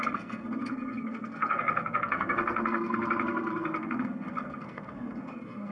stormy day (force 7-8), contact mic on the side stay of a sailing boat
the city, the country & me: june 13, 2013